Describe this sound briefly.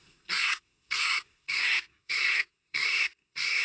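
Duck call blown close by.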